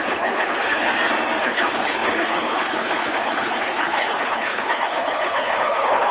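O-scale model train rolling past on its track, its coaches' wheels making a steady rumbling clatter with light clicks over the rail joints.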